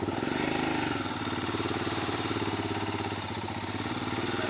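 Adventure motorcycle engine pulling the bike up a rocky dirt track: the revs rise and fall in the first second, then it runs steadily.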